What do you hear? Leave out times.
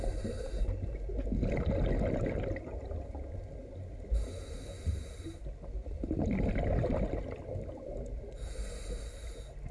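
A scuba diver breathing through a regulator underwater, about seven slow breaths: each exhale is a loud gurgling rush of bubbles and each inhale is a high hiss from the regulator.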